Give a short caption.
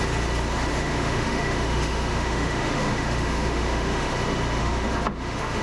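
Wood-Mizer band sawmill and Baker edger running together: a steady machine drone with a thin, constant high whine.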